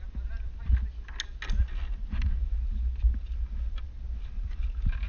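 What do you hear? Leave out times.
Scattered knocks and clicks of climbing a wooden ladder: hands and shoes on the rungs and the safety lanyard's metal hardware, over a constant low handling rumble on the body-worn camera's microphone.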